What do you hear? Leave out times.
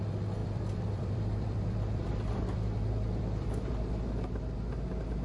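Scania CN230UD OmniCity double-decker bus's rear-mounted five-cylinder diesel engine running hard under load, heard from inside the back of the lower deck.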